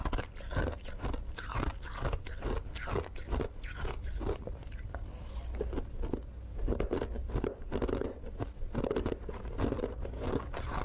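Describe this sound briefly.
Hard ice being bitten and chewed, a steady run of sharp crunching and cracking, with a metal spoon scraping among the ice chunks in a plastic tub.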